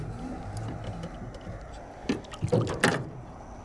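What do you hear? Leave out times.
Water moving around a small anchored boat.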